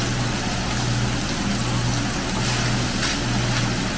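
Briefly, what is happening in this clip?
Noodles and vegetables being stir-fried in a nonstick pan with wooden spatulas: a sizzle with scattered clicks and scrapes of the spatulas against the pan. Under it runs a low hum that pulses evenly and is the loudest thing heard.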